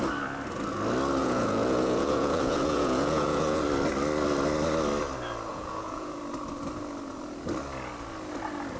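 Dual-sport motorcycle engine revving up and down under changing throttle, then dropping to a lower, steadier note about five seconds in.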